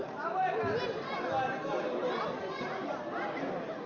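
Spectators talking and calling out at once: many overlapping voices with no single clear speaker.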